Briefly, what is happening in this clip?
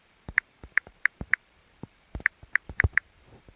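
Key-press clicks of an Android phone's on-screen keyboard as a comment is typed letter by letter: about twenty short, high clicks at an uneven typing pace.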